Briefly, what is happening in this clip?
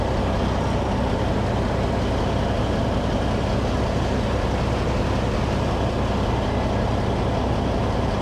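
Steady drone of heavy diesel engines at the asphalt milling job, heard from the dump truck's cab with the windows down, with a deep unbroken hum under a constant rumbling hiss.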